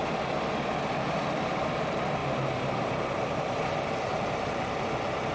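Diesel engine of a demolition excavator running steadily with an even low hum.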